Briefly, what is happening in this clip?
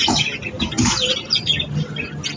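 Budgerigars chattering in a rapid run of short, scratchy chirps.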